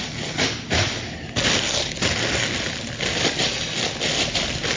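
Plastic packaging crinkling and rustling as a courier poly mailer and clear plastic bags are handled and shifted, with a sharp knock just before a second in.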